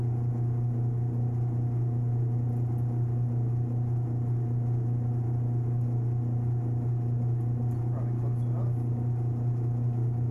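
Small benchtop metal lathe running at a steady speed: a loud, even low hum with fainter higher tones above it.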